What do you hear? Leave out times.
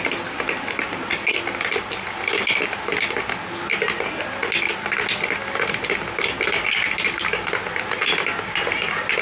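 Metal spoon stirring ice cubes in a glass tumbler of water and mango pulp.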